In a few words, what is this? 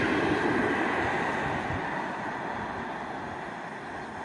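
train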